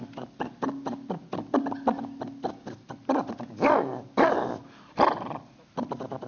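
A man imitating a tuba with his voice into a handheld microphone: a low buzzing hum with rapid clicking pulses, then a few loud rising-and-falling swoops. It comes out sounding like a chainsaw.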